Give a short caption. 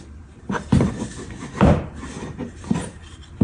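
A block of wild cherry wood handled on a wooden tabletop: scattered knocks and taps with short rubbing and scraping of hands on the wood.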